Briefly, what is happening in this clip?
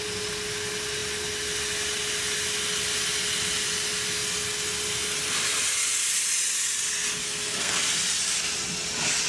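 Narrow-gauge steam locomotive hissing steam.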